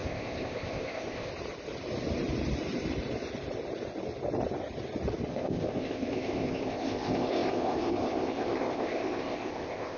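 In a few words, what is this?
ocean waves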